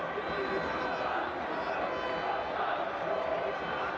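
Large football stadium crowd, many voices shouting at once at a steady level.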